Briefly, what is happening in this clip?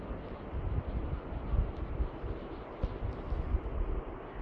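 A steady rushing noise on a handheld phone's microphone, with irregular low bumps and a few light clicks of handling as the camera is moved about.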